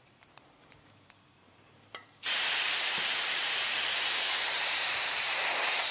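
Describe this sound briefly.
Compressed air hissing through an air chuck into a dirt bike wheel's inner tube, inflating it so the tire seats on the rim. A few light clicks come first.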